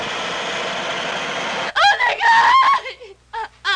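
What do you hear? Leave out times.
Steady hiss of a blowtorch flame.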